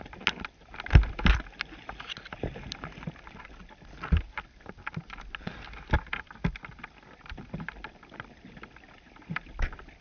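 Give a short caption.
Muffled underwater knocks and clicks against a GoPro's waterproof housing on a chum pot.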